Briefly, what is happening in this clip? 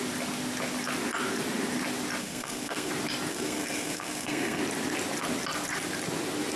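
Scottish Fold cat lapping water from a sink basin: faint, irregular wet clicks from its tongue, over a low steady hum.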